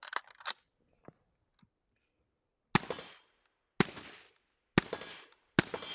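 Metallic clacks of a magazine being seated and the AR-15 charged, then four suppressed AR-15 shots fired about a second apart. The rifle is running heavily overgassed, with its adjustable gas block fully open under the suppressor.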